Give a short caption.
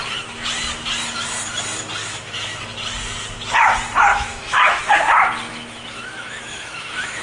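Traxxas Slash RC car's brushless motor whining as it drives, its pitch rising and falling with the throttle.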